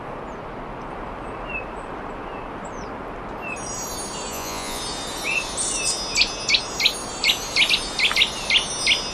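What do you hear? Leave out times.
Woodland birdsong.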